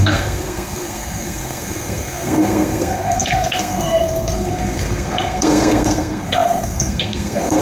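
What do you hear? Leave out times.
Boondi frying in hot oil in a metal kadai, with a perforated steel ladle clanking and scraping against the pan as the fried boondi is scooped out and the oil stirred.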